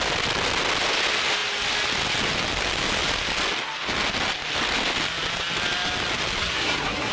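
125cc two-stroke kart engine running at speed through a lap, almost buried under heavy wind buffeting on the microphone. The loudness dips briefly twice around the middle.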